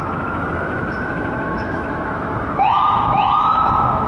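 Emergency vehicle siren sounding through city traffic noise: a long wail slowly rising in pitch, then two louder, quick rising whoops near the end.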